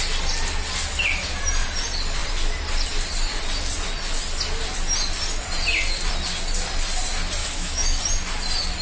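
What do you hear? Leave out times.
Small birds chirping on and off, with a few short sliding calls among the chirps. Soft clicks of fingers mixing rice on a steel plate and a steady low hum sit underneath.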